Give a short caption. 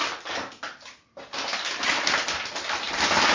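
A filament spool and its cardboard box and wrapping being handled: irregular knocks and clicks, with several longer stretches of rustling packaging.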